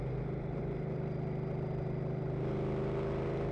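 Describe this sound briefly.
Stock car's V8 engine at racing speed, heard loud from inside the car.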